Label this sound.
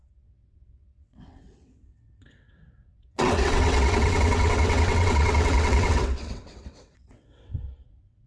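motorcycle engine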